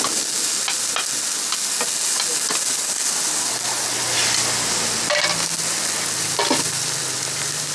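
Food frying on a hot griddle, a steady sizzle, with scattered light clicks and taps and two short louder bursts in the second half.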